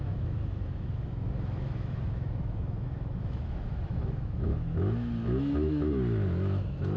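Suzuki Gixxer motorcycle's single-cylinder engine running under way, with a steady rumble of wind on the microphone. About four and a half seconds in it revs up and drops back down, and it gives another short rev near the end.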